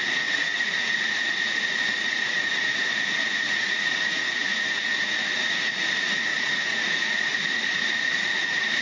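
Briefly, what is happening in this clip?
An F-16 Fighting Falcon's jet engine running at idle with a steady high whine over a rushing roar.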